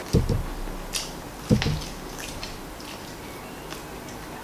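Close-up mouth sounds of a man eating a pork rib: wet, squishy biting and chewing with faint scattered clicks. Two dull thumps come about half a second and just under two seconds in.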